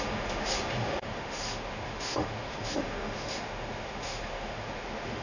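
Ratchet wrench with a deep-well socket backing the nut off an alternator mounting bolt: short scratchy clicking bursts every half second or so. Two sharper metal clinks come about two and two and a half seconds in, the first the loudest.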